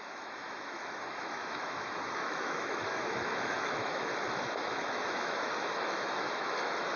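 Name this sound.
river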